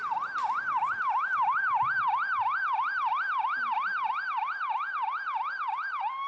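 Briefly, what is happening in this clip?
Police car siren on a fast yelp.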